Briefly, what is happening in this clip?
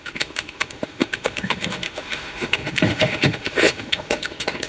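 A person eating chicken intestine curry by hand.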